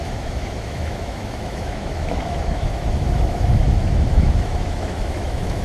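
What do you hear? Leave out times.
Wind buffeting the microphone.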